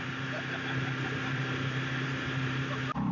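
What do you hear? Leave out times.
Boat's outboard motor running steadily while the boat is under way.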